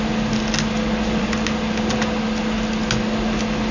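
A few sharp, separate clicks of a small metal tool against a tablet's plastic frame while old adhesive tape is picked from its edge, the loudest near the end, over a steady low hum.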